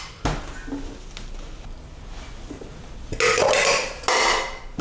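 Stainless steel bowls being handled and set down on a wooden countertop: a sharp knock at the start and another just after, then two louder bursts of metal clatter about three and a half seconds in.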